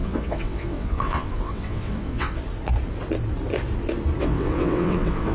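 A person chewing a mouthful of red clay with the mouth closed. There is a loud crunch right at the start, then sparse small crunches and clicks.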